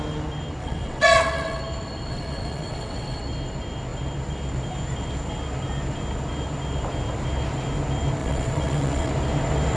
Mews Rd, Fremantle WA, Australia - Freight Train Passing Ferris Wheel on the Esplanade
Another recording of the freight train rolling through Fremantle. No sprinklers on the tracks in this section. Recorded with a Zoom H2n with ATH-M40X headphones.